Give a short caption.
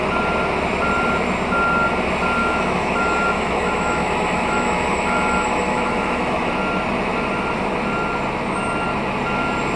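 Semi truck's diesel engine idling steadily, heard from inside the cab.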